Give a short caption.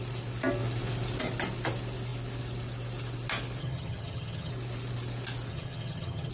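Ground pork and bitter gourd sizzling steadily in a stainless steel pan, with a wooden spoon stirring and knocking against the pan and the plate beside it.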